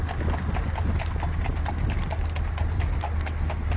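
Horse's hooves clip-clopping in a fast, even rhythm of about five strikes a second as it races pulling a tanga, over a steady low rumble.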